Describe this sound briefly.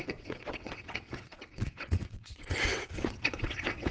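Close-miked chewing of king crab meat, with wet mouth sounds, crunching and the small clicks of shell being handled.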